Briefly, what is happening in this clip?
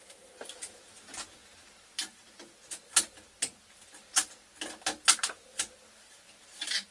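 Irregular light clicks and taps of plastic parts being handled on a 3D printer frame as a piece is taken off.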